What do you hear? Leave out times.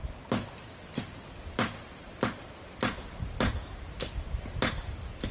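A machete chopping into a bamboo stem.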